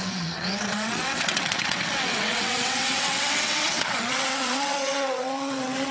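Turbocharged Toyota 4A-GE 1.6 four-cylinder in a Suzuki Samurai drag truck revving up and down at the start line, then launching and pulling hard, its pitch climbing and then held high and steady as it runs down the dirt strip.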